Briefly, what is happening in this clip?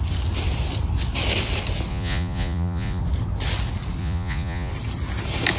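A steady high-pitched insect drone in the woods, with irregular crackles and rustles of dry leaf litter as ISA Brown hens scratch and peck at the ground.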